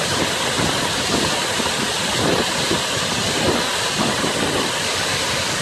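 Man-made waterfalls pouring over rocks into a pond: a steady, even rush of falling water.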